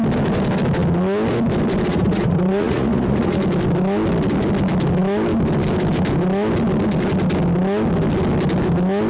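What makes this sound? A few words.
car engine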